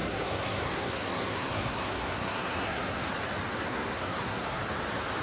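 Stepped waterfall cascading over boulders: a steady, even rush of water.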